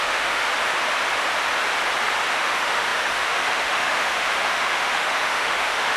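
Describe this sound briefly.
Shallow creek water rushing steadily over a flat rock shoal.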